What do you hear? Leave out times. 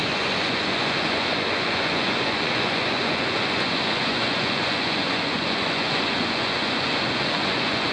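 Whitewater rapids rushing: a steady, unbroken noise of churning river water.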